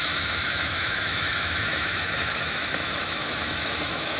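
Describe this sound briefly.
Strawberries & Cream Dr Pepper poured from a can into a glass, fizzing with a steady hiss as a foamy head rises.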